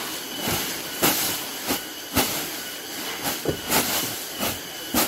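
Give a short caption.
Dry clove leaves rustling and crackling in irregular bursts as they are tipped from a sack and slide down onto a heap.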